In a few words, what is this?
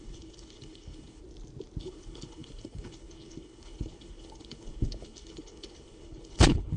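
speargun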